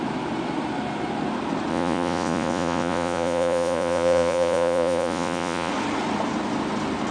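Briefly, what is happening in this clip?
Inside a 1996 Scania CN113ALB articulated city bus on the move: a steady rumble of the diesel engine and road noise.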